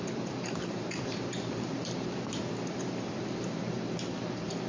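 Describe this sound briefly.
A child chewing a piece of shrimp close to the microphone.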